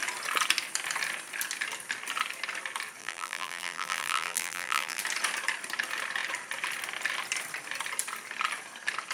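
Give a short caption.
Steel balls rolling and clattering through a kit-built wooden marble run: a steady rolling rattle along wooden tracks, dotted with many small clicks as the balls drop, knock against wooden parts and strike one another.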